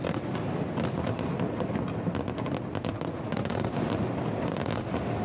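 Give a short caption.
Aerial fireworks display.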